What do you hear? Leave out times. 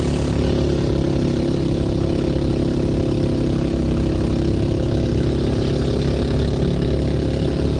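Small engine of a motorized bangka (outrigger boat) running steadily under way.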